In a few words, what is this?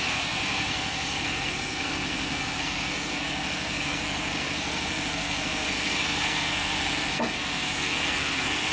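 band saw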